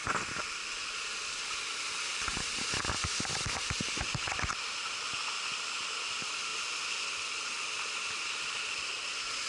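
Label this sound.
pouring water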